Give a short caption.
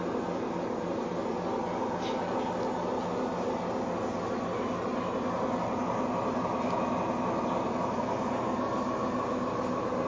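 Steady machinery drone in a submarine's diesel engine room: a continuous hum holding the same pitch throughout, like diesel engines running. A few sharp clicks and brief faint voices sound over it.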